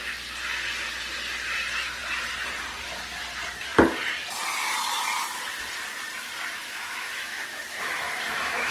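Handheld shower head spraying water over potted pothos plants in a bathtub, a steady hiss of water on leaves, rinsing off mealybugs. A sharp knock about four seconds in.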